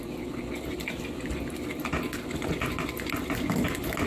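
Wooden spoon stirring a thick mayonnaise dressing in a glass bowl, making scattered light clicks and scrapes against the glass that come faster in the second half. A faint steady hum sits underneath.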